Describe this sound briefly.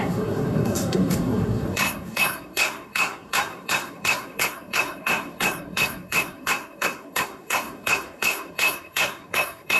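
Hand hammer blows on red-hot 80CrV2 steel on a steel anvil, drawing out a Bowie blade's tip.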